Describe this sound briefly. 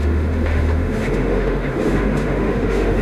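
Manual 4WD's engine pulling steadily in first gear low range as it climbs a steep hill, heard from inside the cab. The low engine note swells and eases as the load changes.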